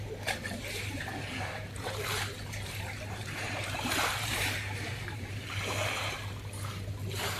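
Small waves lapping onto a pebble beach, gentle washes swelling and fading every second or two, over a steady low hum.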